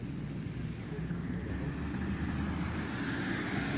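Road traffic on a snow-covered street, with tyres hissing through slush and engines rumbling; the noise swells steadily as a vehicle comes closer.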